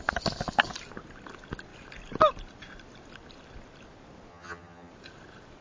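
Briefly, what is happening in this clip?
Underwater sound picked up by a diver's camera.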